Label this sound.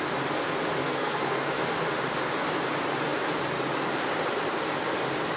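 spray gun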